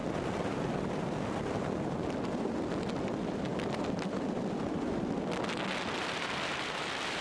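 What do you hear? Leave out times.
Motorboat running under way with heavy wind noise on the microphone: a loud, even rush of noise with no clear engine note.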